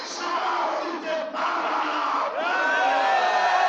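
A man's voice shouting through a public-address microphone, then a crowd of men calling out together in long voices that glide up and down, louder over the second half.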